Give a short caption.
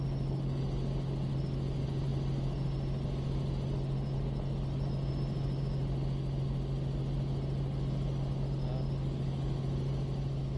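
Robinson R44 Raven II helicopter's six-cylinder Lycoming engine and rotors running steadily: an unbroken drone with a strong low hum.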